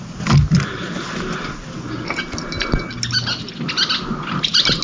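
Light, scattered clicks and taps of fishing gear being handled: a catfish rod and its tackle. There is a soft thump about half a second in and a sharp click about three seconds in.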